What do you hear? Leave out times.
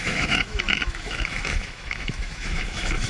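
Street traffic noise and wind rumble on a motorcycle action camera's microphone, irregular and uneven, with no clear engine note.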